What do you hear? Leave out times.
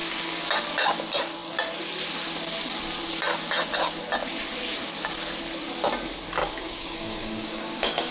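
Food sizzling on a hot pan while a metal spatula stirs and scrapes it, with frequent sharp clacks of metal on metal.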